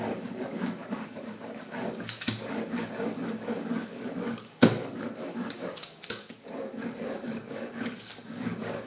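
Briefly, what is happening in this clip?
Paper and plastic stencils rustling and tapping as they are handled.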